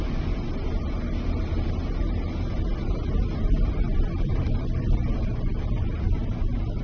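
Minibus cabin noise while driving on a wet road: a steady low rumble of engine and tyres, heard from inside the van.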